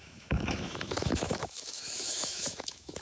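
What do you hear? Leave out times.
Soft handling knocks and scuffs.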